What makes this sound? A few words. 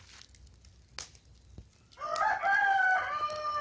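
rooster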